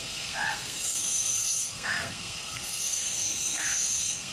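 Fish being cut and scraped against a large upright cutting blade, with two long rasping strokes about one second and three seconds in.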